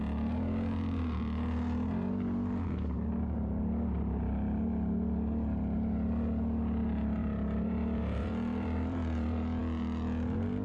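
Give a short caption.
Can-Am ATV engine running steadily while riding, its pitch rising and dipping a little as the throttle changes.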